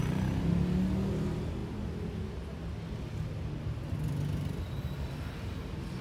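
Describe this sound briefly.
City street traffic.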